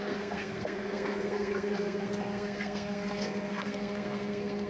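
Oceanvolt electric drive motor running in gear while moored: a quiet, steady hum with water churning from the propeller wash. This is as noisy as the electric drive gets.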